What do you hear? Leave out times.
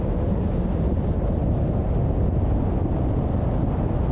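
Steady road noise of a car at freeway speed: tyre rumble and wind.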